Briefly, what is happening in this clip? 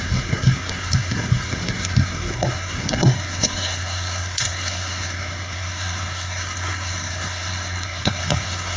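Precision screwdriver working the tiny screws in a Sony Xperia Z1 smartphone's frame: irregular small sharp clicks and ticks of the bit against the screws and frame, some in quick clusters of several.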